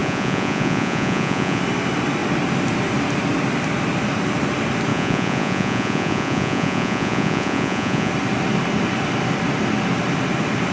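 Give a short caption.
Steady, unchanging machinery noise: a constant even rush with a faint high whine and a few faint hum tones on top.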